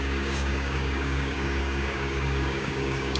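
A steady low hum from a running appliance, such as a fan or air conditioner, with a few faint clicks near the end.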